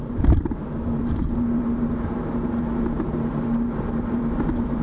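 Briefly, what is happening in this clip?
A car moving slowly, heard from inside the cabin.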